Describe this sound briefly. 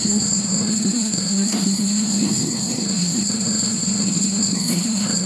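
Steady, shrill chorus of crickets holding two continuous high tones over a low, steady hum, with a few faint clicks scattered through.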